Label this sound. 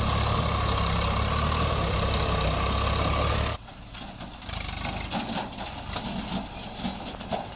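tractor engine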